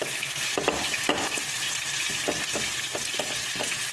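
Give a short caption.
Soaked rice sizzling and frying in melted butter in a stainless steel pot, a steady hiss.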